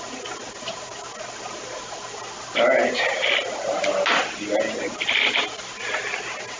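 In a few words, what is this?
speech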